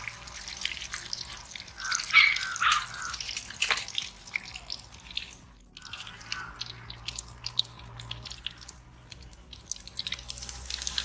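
Hot oil crackling and spitting in an iron kadai as whole batter-coated chickens deep-fry, with many irregular small pops.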